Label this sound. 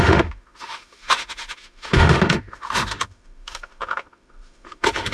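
knocks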